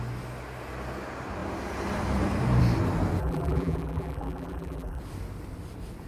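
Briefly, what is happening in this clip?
A motor vehicle's engine passing by.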